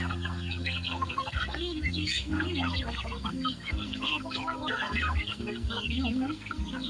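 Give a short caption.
A flock of native village chickens clucking as they feed together on scattered grain, many short calls overlapping.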